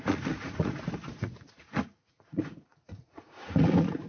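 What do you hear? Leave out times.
Freshly picked cucumbers tumbling out of a plastic bucket into a plastic-lined cardboard box, a dense clattering of many small knocks, in two spells.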